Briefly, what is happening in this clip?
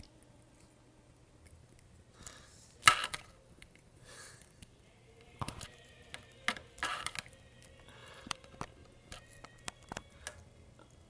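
Close-up handling noise on a small camera's built-in microphone as a Maine Coon cat noses at it: scattered clicks, taps and short rustles.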